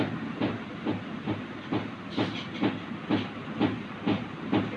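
A steady, even clicking about twice a second over a constant background hiss.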